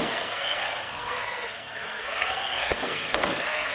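Electric motors and gears of two radio-controlled scale trucks whining as they race, the pitch rising and falling as they speed up and ease off, with a few short knocks near the end.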